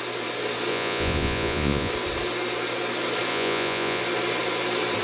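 Mini rotary polisher running steadily, its foam pad working polishing compound on painted bodywork, with a few low bumps about a second in.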